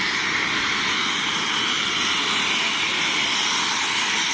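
Mi-17 helicopter's twin turboshaft engines running on the ground, a steady, loud turbine noise with a high whine.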